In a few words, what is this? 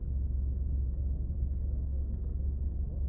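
street ambience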